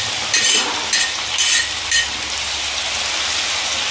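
Chopped onion sizzling in hot oil in a metal kadhai. There are about five short scrapes of a spatula stirring it in the first two seconds, then a steady sizzle.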